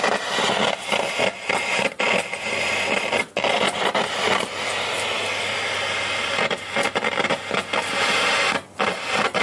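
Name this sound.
television speaker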